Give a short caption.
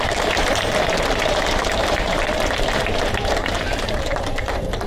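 Audience applauding.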